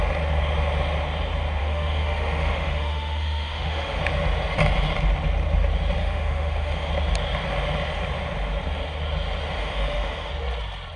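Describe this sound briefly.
Clam dredge dragging through sand on the seabed, heard underwater.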